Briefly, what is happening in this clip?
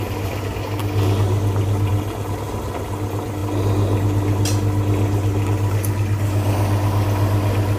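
Steady electrical hum of an aquarium filter pump motor, with faint water movement.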